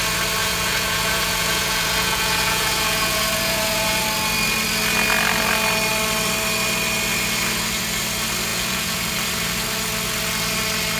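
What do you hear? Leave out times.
XLPower radio-controlled helicopter running steadily as it lifts off and hovers, its rotor and drive giving a constant whine and hum.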